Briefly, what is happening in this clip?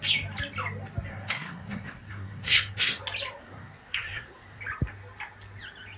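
Budgerigars chattering in many short, quick chirps and clicks, with a few louder squawks, as the male courts the female.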